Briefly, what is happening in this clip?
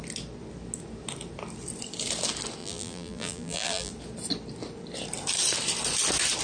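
A person biting into and chewing a piece of homemade pizza.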